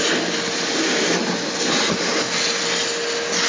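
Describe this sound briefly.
Shop vacuum running with a crevice nozzle, sucking sand out of plastic dune buggy seats.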